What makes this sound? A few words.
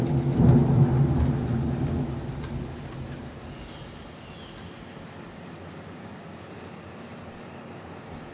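rain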